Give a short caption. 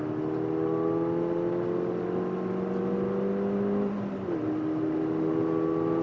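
Ford Fiesta ST Mk7's 1.6-litre turbocharged four-cylinder engine heard from inside the cabin, accelerating hard with its pitch climbing.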